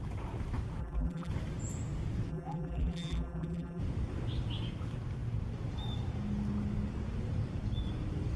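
Outdoor ambience: a steady low rumble, with a bird's short high chirp repeated every two or three seconds.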